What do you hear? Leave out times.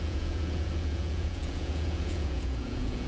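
Scania single-deck bus's diesel engine and driveline heard from inside the passenger saloon while the bus is under way.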